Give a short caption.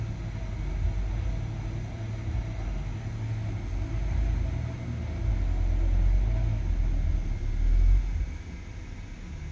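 Heavy diesel earthmoving machinery running with a deep, steady rumble.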